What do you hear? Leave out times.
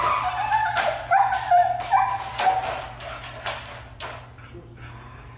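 Siberian husky in a wire crate whining and yipping.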